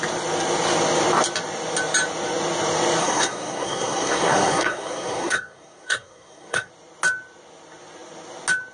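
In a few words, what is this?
hammer on anvil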